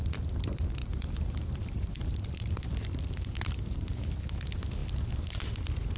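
Wood campfire crackling, with irregular sharp pops and two louder snaps, one midway and one near the end, over a steady low rumble.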